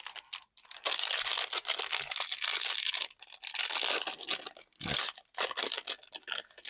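Foil wrapper of a baseball card pack being torn open and crinkled in the hands, in several rustling stretches, with a short soft thump about four and a half seconds in.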